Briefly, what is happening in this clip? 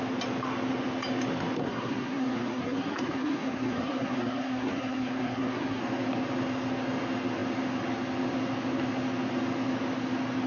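Steady electric hum of an Emery Thompson batch freezer.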